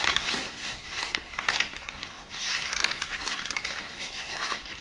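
Plastic grocery bags and packets rustling and crinkling as they are handled, with irregular crackles.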